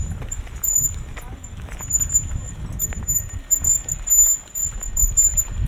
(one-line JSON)
{"title": "Marina, Zaton, Croatia - (787 BI) Squeaking cart", "date": "2021-05-22 15:38:00", "description": "Binaural recording of a squeaking cart used to transport baggage from parking to the boats.\nRecorded with Sennheiser Ambeo Smart Headset on iPhone 12 pro, app: Twisted Recorder.", "latitude": "43.78", "longitude": "15.83", "altitude": "9", "timezone": "Europe/Zagreb"}